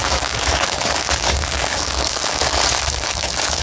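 Small plastic bags of diamond painting drills crinkling and rustling as they are handled and packed away, with many small clicks.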